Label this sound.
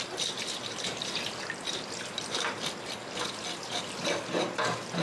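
fish scaler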